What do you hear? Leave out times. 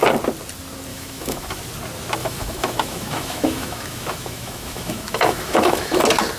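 Scattered clicks and knocks from handling an Ethernet cable and working its plug into a power-over-ethernet radio, with low voices murmuring in the room.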